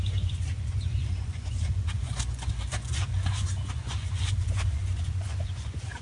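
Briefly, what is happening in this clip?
Horse walking on a sand arena.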